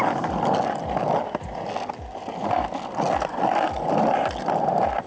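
Skateboard wheels rolling over rough asphalt: a steady grinding rumble with low knocks about twice a second.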